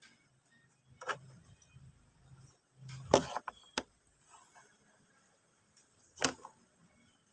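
A person chugging a drink from a small plastic bottle: low gulping swallows with a few sharp clicks and crinkles from the bottle, the loudest about three seconds in.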